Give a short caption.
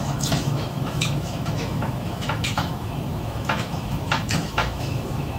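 Close-miked eating sounds: irregular small clicks and smacks from chewing and from fingers mixing rice on a metal plate, over a steady low hum.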